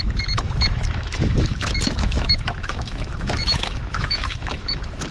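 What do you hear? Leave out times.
Wind rumbling on the microphone and water slapping and splashing against a plastic sit-on-top kayak's hull.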